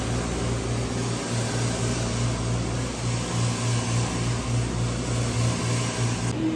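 Steady low machine hum under a broad even hiss, with a slightly pulsing low drone.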